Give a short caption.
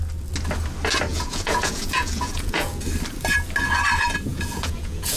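Whitefish pieces frying in oil in a skillet on a portable butane camp stove.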